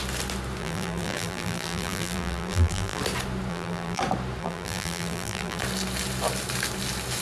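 Plastic wrapping being cut and pulled open by hand, crinkling and tearing in scattered sharp crackles, the loudest about four seconds in.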